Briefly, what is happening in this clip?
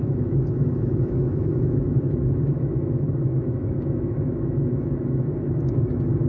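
Car driving along a road, heard from inside the cabin: a steady engine and road rumble.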